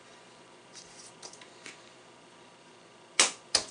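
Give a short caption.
Handling of bread dough in a stainless steel mixing bowl while a little oil is poured on from a small metal cup and spread by hand.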